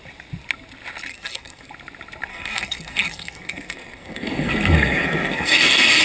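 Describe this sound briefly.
Scuba diver breathing through a regulator underwater.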